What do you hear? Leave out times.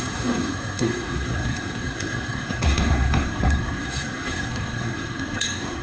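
Kitchen cooking sounds.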